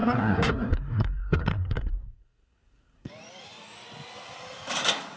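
Quadcopter drone's electric motors whining steadily, then a string of sharp hits about half a second in as it strikes the ground, the motor pitch falling away as the props stop. After a brief silence, a new clip begins with faint outdoor background and a couple of short noisy bursts near the end.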